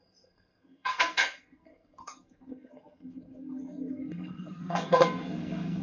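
Metal cookware clinking, then a steel lid set onto a cooking pot with a clatter about five seconds in. A low steady hum starts about three seconds in and grows louder.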